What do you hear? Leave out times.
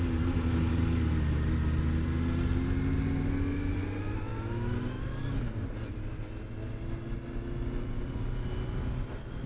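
Motorcycle engine under way, heard from the rider's helmet-mounted camera.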